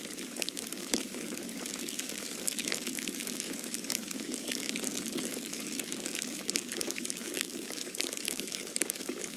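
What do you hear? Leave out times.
Falling snow pattering steadily: a dense, even hiss made of many fine ticks.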